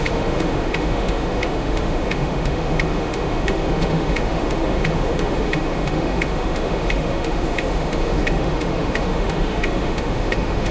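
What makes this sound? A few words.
flasher relay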